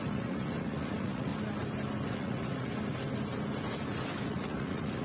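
A South Bengal State Transport Corporation express bus under way: its engine drones at a steady pitch over an even rush of road and tyre noise.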